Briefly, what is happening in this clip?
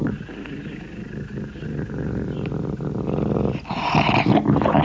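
Sealyham terrier growling over a bone.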